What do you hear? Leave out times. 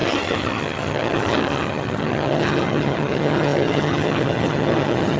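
Double-stack intermodal freight train rolling past close by: steady rumble of container well cars with clickety-clack of wheels over rail joints and some wheel squeal.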